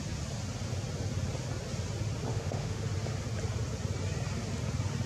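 Steady low rumble with an even hiss over it, unchanging throughout, with no distinct event standing out.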